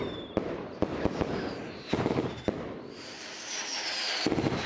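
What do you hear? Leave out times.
Consumer fireworks going off: a dense run of sharp bangs, pops and crackles.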